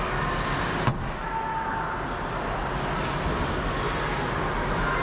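Ice hockey rink ambience: a steady wash of arena noise, with one sharp crack about a second in.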